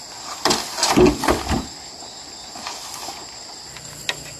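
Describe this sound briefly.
Green bamboo poles knocking and clattering as they are handled and bound into a bundle.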